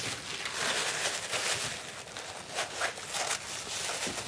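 Soft rustling and scuffing from something being handled, a run of quick irregular scrapes and rustles.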